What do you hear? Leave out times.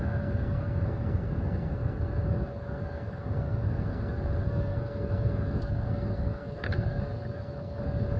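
Small motorboat's engine running steadily under way, a constant low drone with a steady mid-pitched whine over it.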